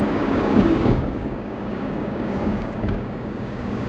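In-cabin sound of a Lotus Emira's engine and tyres as the car slows in second gear: a low, steady rumble that swells briefly about a second in and then eases.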